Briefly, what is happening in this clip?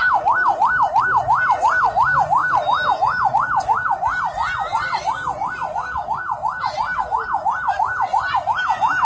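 Siren in a rapid yelp, sweeping quickly up and down without a break, with faint crowd voices underneath.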